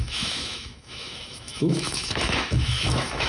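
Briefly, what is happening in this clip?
Pages of a spiral-bound paper workbook being flipped by hand: paper rustling with several sharp knocks and slaps as the pages and book shift on a wooden table.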